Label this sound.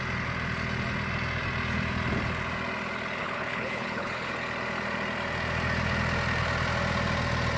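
tractor engine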